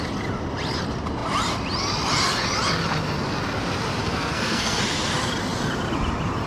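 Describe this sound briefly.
Brushless electric motors of RC monster trucks whining, rising and falling in pitch several times as the trucks accelerate and back off on sand, over a steady hiss.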